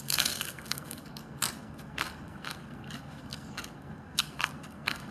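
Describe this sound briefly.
A crunching bite into crispy deep-fried pork belly skin (lechon kawali).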